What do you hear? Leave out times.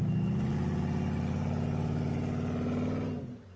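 Off-road 4x4 engine revving hard in repeated bursts, rising and falling in pitch, as it works up a steep riverbank under load.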